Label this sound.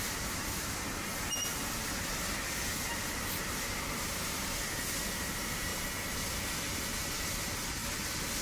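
background hiss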